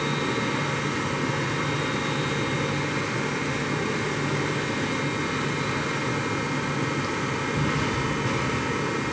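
Matsuura MC-760VX vertical machining center running as its table is jogged along the X axis by its axis drives: a steady mechanical hum with thin high whine tones.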